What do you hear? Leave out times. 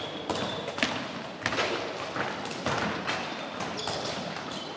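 Handballs bouncing and thudding on a wooden sports-hall floor throughout, many irregular impacts echoing in the large hall, with short high squeaks from players' shoes now and then.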